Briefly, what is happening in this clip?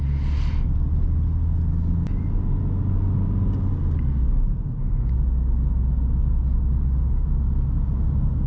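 Steady low drone of a 2005 Opel Astra's 1.9 CDTI four-cylinder turbodiesel engine and road noise heard while driving.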